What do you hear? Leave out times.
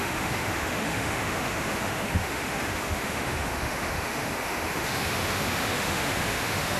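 Tortum Waterfall pouring down a rock face into its pool: a steady, loud rush of falling water.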